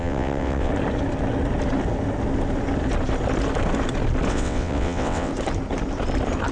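Mountain bike riding over a rough dirt trail: wind buffeting the microphone as a steady low rumble, with many small knocks and rattles from the bike and ground.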